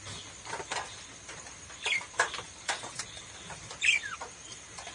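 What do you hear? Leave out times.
A flock of small parrots, lovebirds and budgerigars, chirping.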